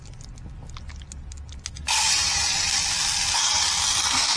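Piri piri chicken going into hot olive oil in a frying pan: a loud sizzle starts suddenly about two seconds in and swells again about a second and a half later. Before that there are only a few light handling clicks.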